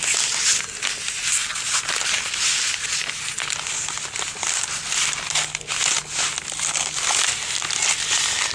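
Irregular crinkling and crackling of stiff paper being handled: the pleated paper element cut from a spin-on oil filter and the newspaper beneath it.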